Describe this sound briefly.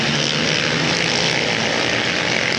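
Several supermoto motorcycle engines racing together, revving up and down, with rising and falling pitch as riders accelerate, brake and corner.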